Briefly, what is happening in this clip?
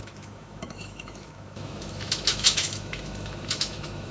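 Aluminium foil crinkling in several short spells of light crackling as a whole fish lying on it is handled and rubbed with spices, over a faint steady low hum.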